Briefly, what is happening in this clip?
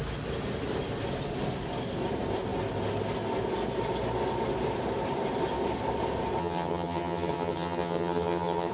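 Tram running along street track, heard from the driver's cab.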